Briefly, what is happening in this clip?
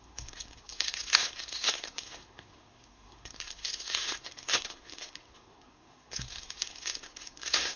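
Foil trading-card packs (2021-22 Panini Donruss Optic basketball hobby packs) being torn open and their wrappers crinkled, one pack after another.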